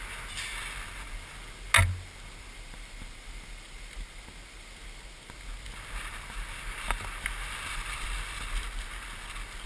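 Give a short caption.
Mountain bike rolling fast down a gravel trail, heard from a helmet-mounted camera: a steady low rumble of wind on the microphone and tyres on gravel, with faint ticks and rattles.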